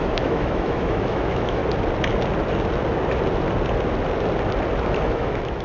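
Steady rain falling, with a few sharper drips standing out. It begins to fade away near the end.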